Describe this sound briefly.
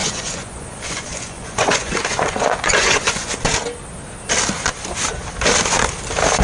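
Steel shovels and hoes scraping and chopping into packed sand and gravel, many irregular crunching scrapes from several workers at once.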